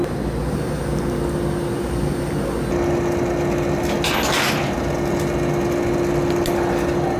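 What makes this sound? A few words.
crane hoist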